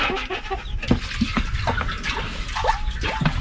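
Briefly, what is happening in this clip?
Chickens clucking.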